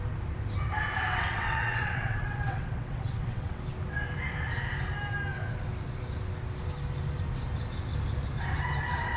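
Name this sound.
chicken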